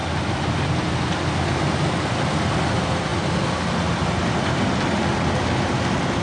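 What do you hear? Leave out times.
Kubota DC-105X combine harvester working under load as it cuts and threshes standing rice, its diesel engine and machinery running in a steady drone.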